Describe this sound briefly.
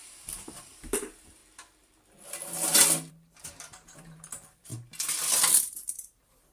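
Goblin Aquavac 620 tub vacuum cleaner, fitted with a Vax motor, running at full suction with a steady whine, toy cars clacking up the hose a few times.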